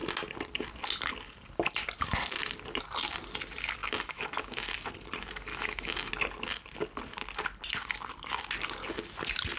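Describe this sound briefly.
Close-miked biting and chewing of crispy-skinned roast pork knuckle (Schweinshaxe): the crackling skin crunches, with wet chewing sounds and irregular crisp clicks all the way through.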